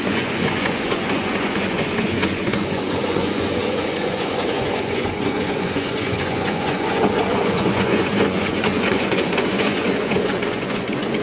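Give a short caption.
OO gauge model freight train, a Bachmann Class 3F tender locomotive and its wagons, running steadily on the layout's track: a continuous noise of the motor and wheels with fine clicking.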